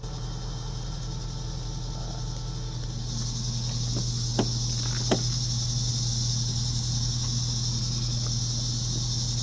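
Pickup truck engine idling steadily with a low hum, running on HHO gas alone with the fuel shut off, as the owners claim. A high steady hiss grows louder about three seconds in, and two sharp clicks come near the middle.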